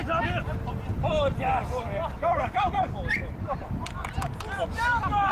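Indistinct shouting from several voices at a distance, players calling to each other and spectators, with no clear words. The calls overlap in short bursts throughout.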